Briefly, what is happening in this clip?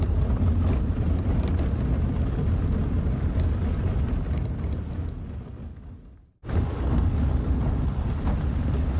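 Vehicle driving over a rough gravel and stone track: a loud, steady rumble of tyres and wind on the microphone, heaviest in the low end.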